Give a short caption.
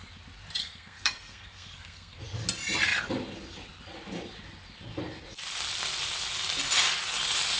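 Mutton leg pieces sizzling in oil on a flat tawa while a spatula scrapes and turns them on the pan. Scattered scrapes come first.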